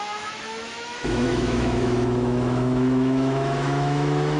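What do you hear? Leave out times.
Homemade 6-litre, roughly 1000 hp V12 with twelve open exhaust pipes, run hard on a dyno. It is loud throughout. A first rev rises.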